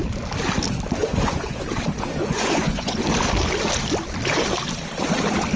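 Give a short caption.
Hooked coho salmon splashing in shallow river water as it is drawn in to the bank, with wind buffeting the microphone.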